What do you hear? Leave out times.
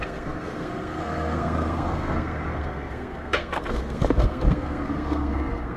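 A motor vehicle passes.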